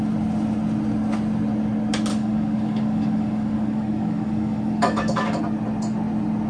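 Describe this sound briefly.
A steady machine hum, with a few sharp clinks of kitchen utensils, pots or dishes.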